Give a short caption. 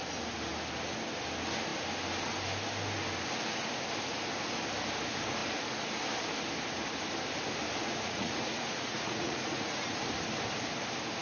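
Electric arc welding on a steel gate frame: the arc's steady crackling hiss, broken by a few sharp pops.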